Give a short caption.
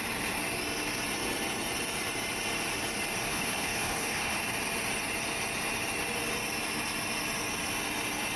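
CNC vertical milling machine running.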